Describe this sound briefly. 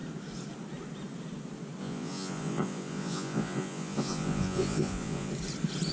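Fly line being stripped in through the rod guides in short pulls, making faint swishes, with a couple of light clicks.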